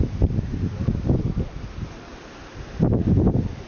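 Wind buffeting the microphone in uneven gusts, strongest about three seconds in, over the wash of surf breaking and churning against sea-cliff rocks.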